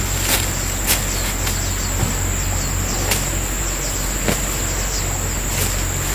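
Steady high-pitched drone of insects, with a few sharp clicks scattered through it.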